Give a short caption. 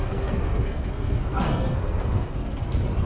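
Fishing boat's engine running steadily, a constant low rumble with wind and sea noise over it.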